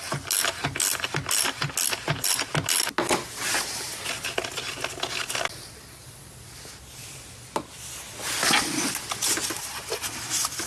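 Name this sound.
ratchet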